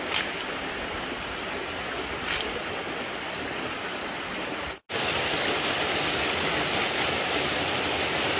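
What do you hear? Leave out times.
Steady rush of running water, an even noise with no rhythm, with two sharp clicks early on and a few brief cut-outs to silence.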